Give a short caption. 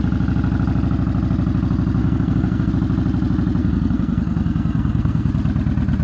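Yamaha Bolt's air-cooled 942 cc V-twin, fitted with a Vance & Hines Twin Slash full exhaust, being started.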